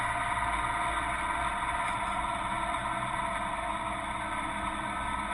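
Chevrolet S-10 drag-racing truck's engine running steadily at low speed, heard from inside the cab.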